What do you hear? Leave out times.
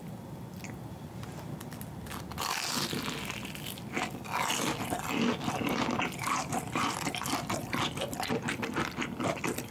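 Crispy breaded fried jumbo shrimp being bitten and chewed.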